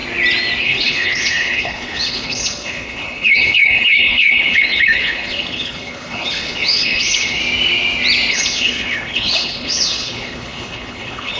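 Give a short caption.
Small birds chirping and singing.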